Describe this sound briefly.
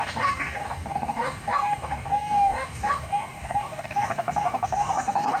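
Caged decoy white-breasted waterhen calling.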